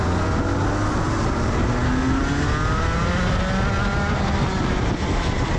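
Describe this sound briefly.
Rotax Senior 125 cc single-cylinder two-stroke kart engine at racing speed, loud and continuous. Its pitch climbs and drops over and over as the kart accelerates and slows around the circuit.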